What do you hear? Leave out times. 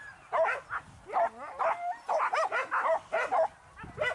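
Hunting dogs barking and yelping rapidly and without pause, several voices overlapping, as the pack works a wild boar hunt.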